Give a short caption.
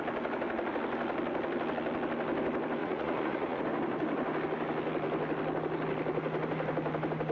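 Bell 47 helicopter's piston engine and rotor running steadily and loud as it sets down at the camp.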